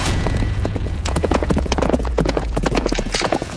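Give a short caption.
Hoofbeats of galloping horses, fast and continuous.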